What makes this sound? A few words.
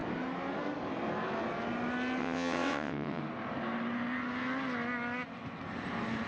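race car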